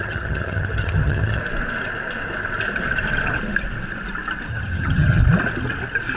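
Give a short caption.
A scuba diver breathing through a regulator underwater.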